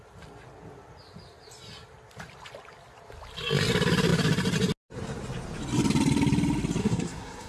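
Crocodiles growling: two loud, rough, low growls, the first about three and a half seconds in with a hissing edge, the second about two seconds later, split by a brief dropout.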